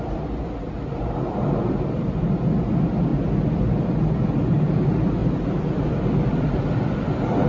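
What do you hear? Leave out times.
Tobu 50070-series electric train approaching through the subway tunnel and running into the underground platform.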